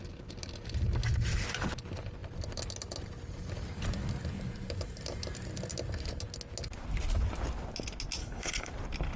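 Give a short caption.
Metal clinks and rattles of a swivel-arm TV wall mount being handled while its locking screws are refitted.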